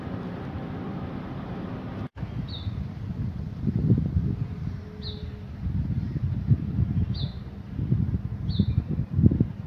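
A small bird calling outdoors: four short, high chirps a couple of seconds apart, over an uneven low rumble.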